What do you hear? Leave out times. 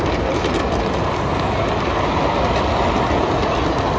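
LGB G-scale model steam train with coaches running past over the track, a steady rolling sound, under indistinct background chatter of people.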